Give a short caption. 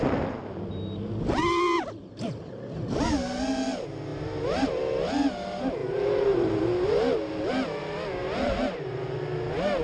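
Brushless motors of an FPV racing quadcopter (Armattan Oomph Titan 2206-2450kv with Dal Cyclone T5046 props) whining, the pitch rising and falling sharply with each throttle change.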